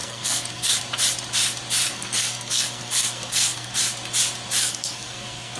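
Hand trigger spray bottle squirting water in quick, even pumps, about two to three a second, stopping about four and a half seconds in: rinsing the soapy water off a freshly wet-sanded model hull.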